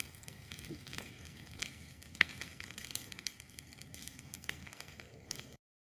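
Irregular crackling and sharp clicks over a faint hiss, the loudest about two seconds in, cutting off abruptly near the end.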